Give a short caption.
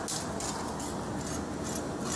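Long metal spatulas clicking and scraping against a steel karahi wok as chicken is stir-fried over a gas flame, over a steady sizzling hiss.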